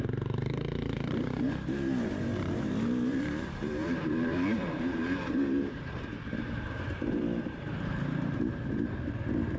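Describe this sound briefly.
Enduro dirt bike engine, heard from on the bike, revving up and falling back over and over as the throttle is worked, with no pause.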